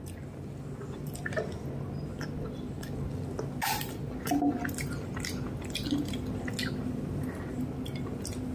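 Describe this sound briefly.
Close-miked chewing and wet mouth sounds of someone eating mutton biryani by hand, with many short lip and finger clicks. A few dull thumps stand out.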